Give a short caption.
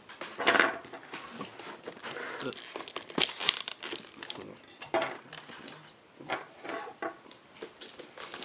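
Plastic packaging crinkling and crackling as it is handled and opened, in a dense, irregular run of small clicks and crackles.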